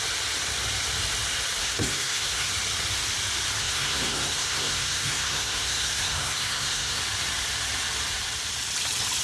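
Flour-coated red bream deep-frying in hot oil in a stainless steel saucepan: a steady sizzle that holds level throughout, with one light click about one and a half seconds in.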